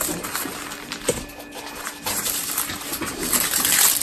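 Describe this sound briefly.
Clear plastic adhesive drape crinkling in scattered sharp crackles as gloved hands smooth it over the foam of a wound-vac dressing.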